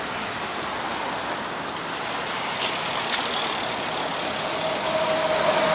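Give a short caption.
Road traffic on a city street: cars passing with a steady rush of engine and tyre noise.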